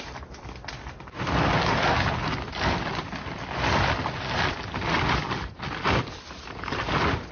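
A white plastic sheet rustling and crinkling as it is pulled and tucked over a stack of compost bags, in a string of uneven swells that begin about a second in.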